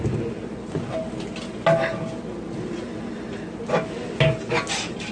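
Metal cookware clanking on the stovetop as a pan is moved aside: several sharp knocks, one about one and a half seconds in and a cluster near the end, some leaving a brief metallic ring.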